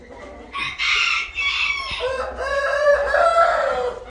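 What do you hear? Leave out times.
Roosters crowing several times, loud calls that fall in pitch at their ends. Between the crows there is a long run of rapid, rhythmic clucking.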